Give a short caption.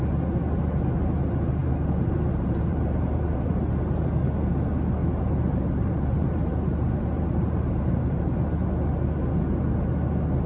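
Steady low cabin noise of a Boeing 737-800 in flight, heard from inside the passenger cabin.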